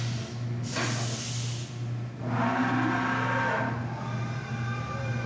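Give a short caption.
Haas VF-5 CNC vertical machining center running with its axes moving, a steady hum under whirring that swells and fades as the spindle head travels.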